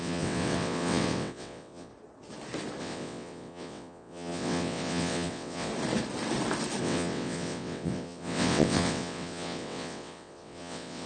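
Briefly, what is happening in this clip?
A plastic bag crinkling and foam packing peanuts rustling and spilling as a heavy silicone mermaid tail in its bag is pulled out of a cardboard box. It comes in uneven bursts with short pauses, with a few dull thumps in the later part as the tail is handled on a table.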